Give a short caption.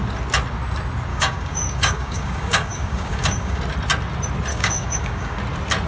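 Propane-fired crack-sealing cart being worked over asphalt.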